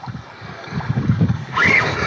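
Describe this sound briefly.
Wind buffeting the action camera's microphone in an uneven low rumble, with water moving against the kayak's hull.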